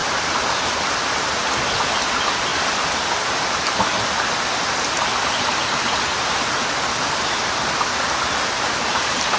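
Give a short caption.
Steady rain falling, an even hiss.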